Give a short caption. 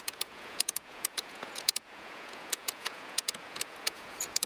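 Ratchet strap being tightened down.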